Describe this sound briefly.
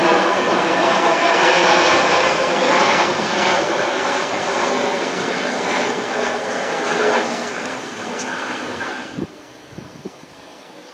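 Airbus A320neo (A320-271N, Pratt & Whitney geared turbofans) passing low overhead on approach with its gear down.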